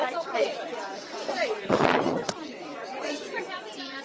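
Indistinct chatter of several people talking in a room. About two seconds in there is a short burst of noise that ends in a sharp click.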